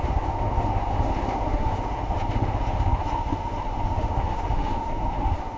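Motorcycle engine running steadily as the bike rides over a rough dirt track, heard from a camera mounted on the bike.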